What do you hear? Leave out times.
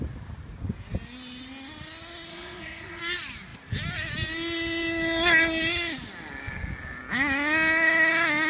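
HPI Savage radio-controlled monster truck's small engine buzzing at a high pitch in three throttle bursts, its pitch rising and falling as the truck is driven across the grass.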